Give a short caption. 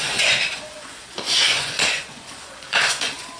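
A utensil stirring thick hot-process soap batter, thickened with oatmeal, in a slow cooker crock: irregular scraping strokes against the crock.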